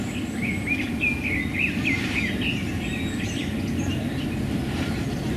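A small bird chirping in a quick run of short high calls during the first half, over a steady low outdoor rumble.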